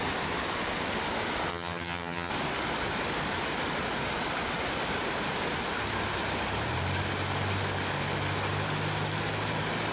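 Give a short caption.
Shallow rocky creek running, a steady wash of flowing water.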